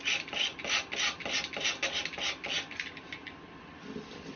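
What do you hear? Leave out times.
Razor blade of a utility knife scraping paint off the edge of a painted wooden picture frame, distressing the finish so the wood shows through.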